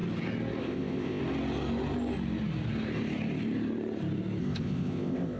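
Loud, steady rumble of a motor vehicle's engine running close by.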